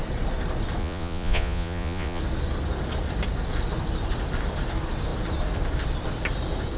all the mornings of the ... - feb 24 2013 sun